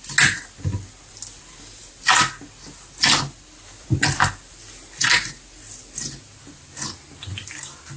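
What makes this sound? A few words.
slime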